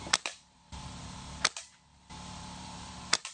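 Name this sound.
air rifle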